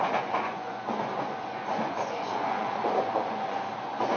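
JR Kyushu 305 series electric train running, heard from inside its motor car: the wheels click over rail joints with a steady rumble and a steady tone from the Toshiba permanent-magnet traction motor drive.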